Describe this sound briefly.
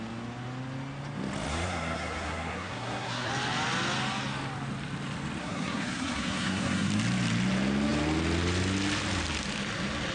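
A car engine heard from inside the cabin, running at steady revs.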